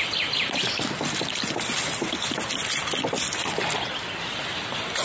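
Dry leaf litter and fern fronds rustling and crackling in irregular small ticks as a hand moves through them, with one sharper click about five seconds in.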